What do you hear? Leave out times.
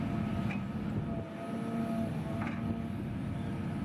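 Diesel engine and hydraulics of a Hitachi Zaxis 350H excavator running steadily while it loads soil into a dump truck.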